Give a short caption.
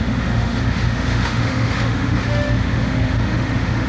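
A crane's engine running steadily.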